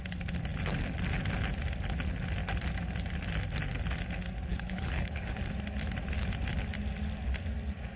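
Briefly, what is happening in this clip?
Four-cylinder dirt-track race car's engine heard from inside the car.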